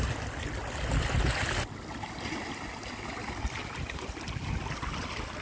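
Wind buffeting the phone's microphone in low rumbling gusts, dropping off suddenly about one and a half seconds in to a quieter, steady noise of wind and small waves lapping against the rocky shore.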